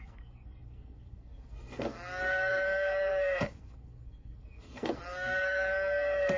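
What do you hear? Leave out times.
Cattle mooing.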